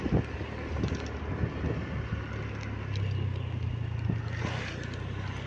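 Motorcycle engine running at a steady pace while riding, with wind noise on the microphone.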